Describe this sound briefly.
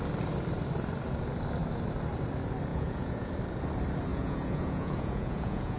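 Steady road traffic noise from motorcycles and scooters running and creeping over a rough railway crossing.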